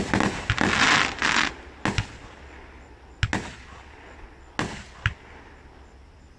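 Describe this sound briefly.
Fireworks display: a rapid run of sharp bangs as shells launch and burst.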